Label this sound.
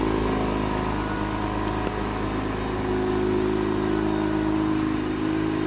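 car engine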